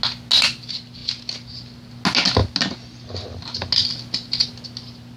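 Light clicks and taps of small plastic toy-capsule pieces being handled and set down on a wooden floor, with a louder cluster of clatter about two seconds in.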